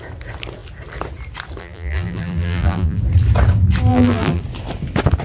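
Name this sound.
footsteps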